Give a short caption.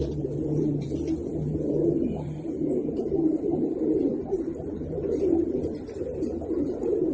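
A flock of Iranian fancy pigeons cooing continuously, many birds calling over one another in a dense chorus.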